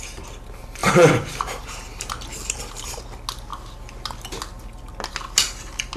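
Plastic spoons scraping and clicking against small plastic ice cream cups, a string of short sharp clicks with one louder click about five and a half seconds in. A short vocal sound about one and a half seconds in is the loudest thing.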